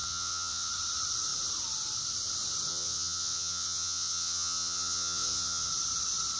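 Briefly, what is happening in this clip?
A dense chorus of periodical cicadas singing in the trees. It is a steady, loud, high droning hiss with a thinner steady whine running beneath it.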